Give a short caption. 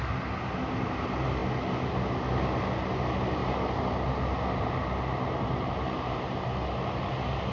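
Aircraft engines running at the airfield.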